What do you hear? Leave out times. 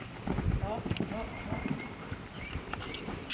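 A horse's hoofbeats on sand arena footing, mixed with short fragments of a person's voice.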